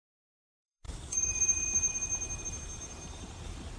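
A bicycle bell struck once a little over a second in, ringing on with a clear high tone that fades over about two and a half seconds, over a low background rumble.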